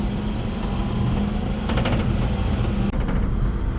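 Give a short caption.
Daihatsu Hijet mini-truck's 660cc three-cylinder carbureted engine running as the truck drives over a rough dirt trail, heard from inside the cab, its note rising and falling. There are frequent knocks and rattles from the cab bouncing over the bumps.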